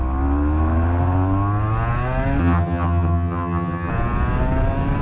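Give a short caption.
1984 Honda NS250R's two-stroke V-twin engine accelerating through the gears.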